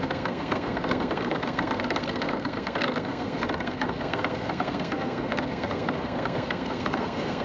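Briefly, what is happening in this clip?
KiHa 31 diesel railcar running along the line, heard from inside the car: a steady rumble of the engine and the wheels on the rails, with a scatter of light clicks and rattles.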